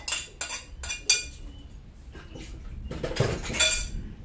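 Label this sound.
dishes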